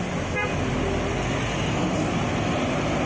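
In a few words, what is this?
bus engine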